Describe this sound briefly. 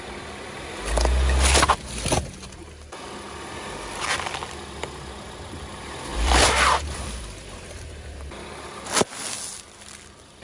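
A car tyre rolling slowly over objects on asphalt and crushing them: cracks, crunches and snaps of breaking plastic and ceramic, with the tyre grinding on the road.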